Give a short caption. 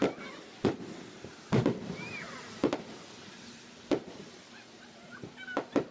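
Aerial firework shells bursting in a display: about eight sharp bangs at irregular intervals.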